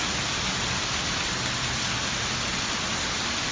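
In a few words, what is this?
waterfall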